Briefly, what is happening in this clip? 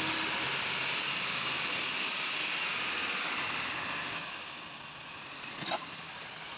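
Massey Ferguson tractor engine running, getting louder and quieter in turn.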